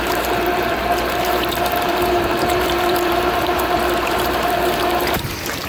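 Steady low hum of the moored tugboat's diesel machinery running, over the wash of water, cutting off about five seconds in.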